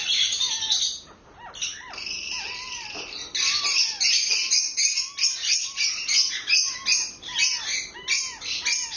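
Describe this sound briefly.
High-pitched chirping and squeaking from a green-cheeked conure and newborn puppies.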